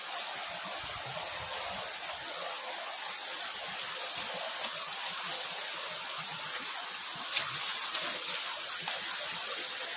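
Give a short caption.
Steady rushing of a small, fast-flowing stream, with a constant high-pitched tone above it and a few faint clicks.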